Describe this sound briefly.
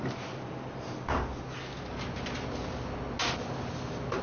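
Kitchen work at a bakery: a few sharp knocks and clatters.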